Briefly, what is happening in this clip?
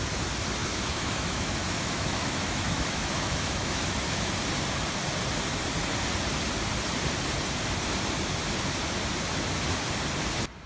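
Loud, steady rush of the Låtefossen twin waterfall heard up close.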